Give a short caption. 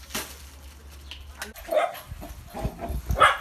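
Puppies yapping and barking in play.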